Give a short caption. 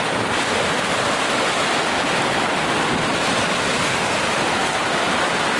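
Small sea waves breaking and washing up a sandy beach.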